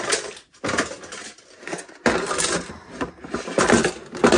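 Small objects and an organizer tray being handled and shifted about in a closet drawer: a string of irregular clicks and knocks with rustling between them, the sharpest knocks about four seconds in.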